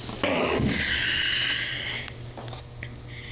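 A sudden bump about half a second in, then a loud breath close to the microphone lasting about a second and a half, over a steady low hum.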